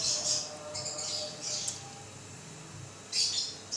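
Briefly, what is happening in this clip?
Pot of water at a rolling boil as pieces of beef shank go in for a first parboil: faint crackly bubbling with a few soft splashes.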